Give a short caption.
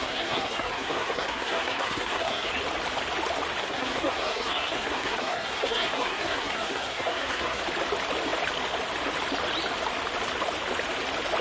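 Steady rushing noise like a flowing stream, even in level throughout.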